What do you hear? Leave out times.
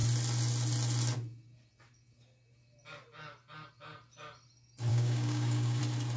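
Electric arc welding.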